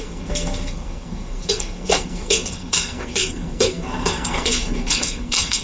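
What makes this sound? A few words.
tapping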